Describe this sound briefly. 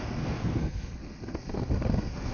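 Wind rushing over the microphone and water hissing as a rigid inflatable boat runs fast over the sea.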